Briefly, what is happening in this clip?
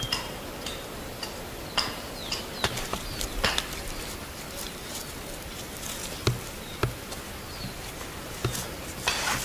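Rustling and light handling noises: twine being wound and pulled around peeled wooden poles lying on dry grass.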